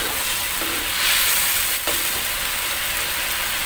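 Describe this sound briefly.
Spice paste sizzling as it fries in oil in a metal wok, with a metal spatula scraping through it and tapping against the pan now and then.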